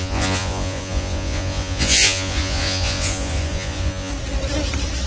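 Outdoor ambience with a faint, steady insect buzz over a low rumble. There is a sharp click just after the start and a brief hissy rustle about two seconds in.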